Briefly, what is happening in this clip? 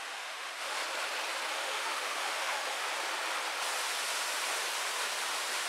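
Rushing water: a steady, even rush with no other sounds.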